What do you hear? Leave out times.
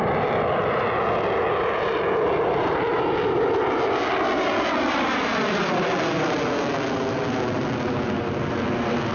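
Jet noise from a General Dynamics F-16AM Fighting Falcon's Pratt & Whitney F100 turbofan during a display flight.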